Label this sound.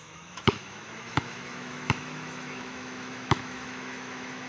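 basketball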